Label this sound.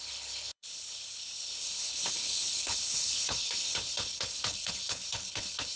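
tool strikes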